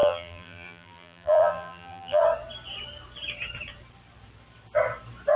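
A dog barking five times in short single barks, two near the start, two in the middle stretch and a quick pair near the end. Small birds chirp faintly behind it.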